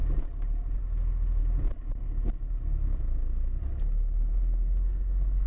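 New Holland C185 compact track loader's diesel engine running steadily, heard from inside the cab as a low rumble, with a few sharp knocks.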